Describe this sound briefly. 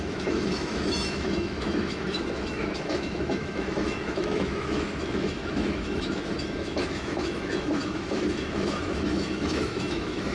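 Covered hopper cars of a long grain train rolling past a crossing: a steady rumble of wheels on rail with scattered clicks over the rail joints.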